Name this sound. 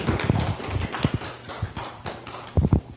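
applause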